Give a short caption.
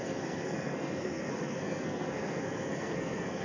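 Diesel locomotive engine running with a steady, unbroken drone and a faint held tone, as it stands close to a coach for coupling.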